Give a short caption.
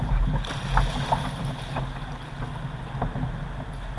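River water flowing and lapping against a kayak's hull, with scattered small knocks and clicks.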